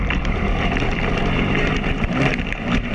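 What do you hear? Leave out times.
Pit bike's single-cylinder four-stroke engine, heard from on the bike, revving up and falling back over and over as it is ridden round a dirt track, with knocks and rattles running through it.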